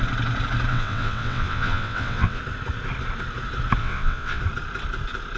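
KTM enduro motorcycle engine running at low revs as the bike rolls slowly, heard from a handlebar-mounted camera, growing a little quieter; a couple of light knocks about two and three and a half seconds in.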